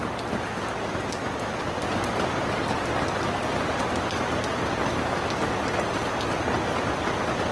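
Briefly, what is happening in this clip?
Heavy rain falling steadily on a metal roof, with scattered sharp drop ticks.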